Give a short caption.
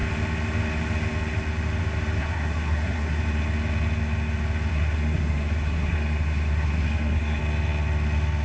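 Light aircraft's piston engine and propeller running steadily in cruise flight, a constant low drone that holds the same pitch throughout.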